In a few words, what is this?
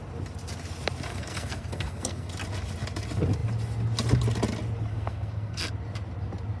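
ship engine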